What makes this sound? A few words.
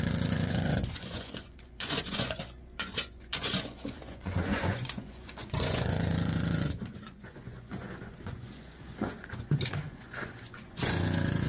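mining machinery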